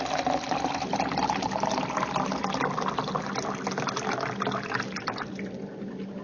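Water poured from a jug into a glass, a steady splashing pour that thins out near the end and then cuts off abruptly.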